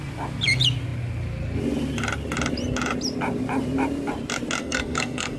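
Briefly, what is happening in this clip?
Javan myna (jalak kebo) singing at length: fast runs of sharp repeated chattering notes, gliding whistles and harsh calls.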